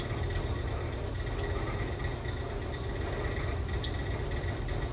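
Steady low background rumble with a faint high hum, over which come a few faint, light clicks: a small metal hook tool picking at a hardened old O-ring inside a Tecumseh carburetor body.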